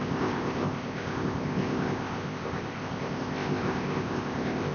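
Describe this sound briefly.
Tour boat under way: its engine runs with a steady low hum while the wake's churning water and wind on the microphone make a constant rushing noise.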